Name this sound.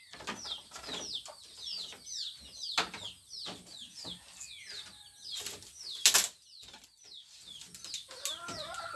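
power drill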